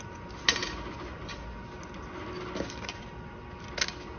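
A few light metallic clicks as a copper-alloy collet and brass gas lens for a TIG torch are handled and fitted together by hand; the sharpest pair comes a little under a second in, with fainter ones later.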